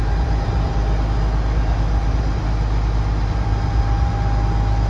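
The heavy engine of a 60-ton barge-mounted crane running with a steady low drone while the crane holds a boat of some 20,000 lb aloft in slings.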